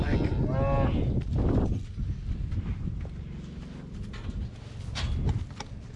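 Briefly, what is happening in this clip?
Cattle mooing again and again, some calls long and drawn out, as cows and calves are being sorted apart for weaning.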